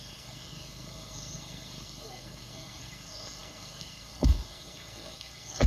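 Two dull thuds about a second and a half apart, near the end: a wooden post lifted and rammed down into the garden soil to set it upright for a trellis. A few faint bird chirps sound in between.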